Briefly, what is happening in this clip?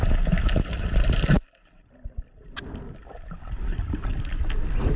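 Muffled underwater noise through a camera's waterproof housing: a steady low rush of water moving past the camera as the diver swims, with scattered sharp clicks.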